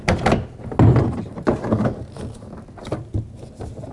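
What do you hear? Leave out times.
Plastic retaining clips of a Chevrolet Silverado door trim panel popping free as the panel is pried off the door with a plastic trim tool.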